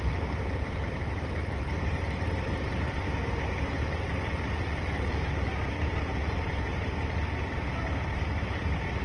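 Steady low rumble of a heavy diesel engine running at a constant speed, with a faint steady hum above it.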